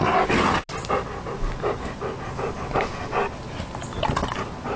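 Old English Sheepdog panting in repeated short breaths, louder in the first second.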